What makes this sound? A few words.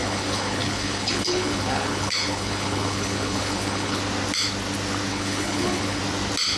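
fork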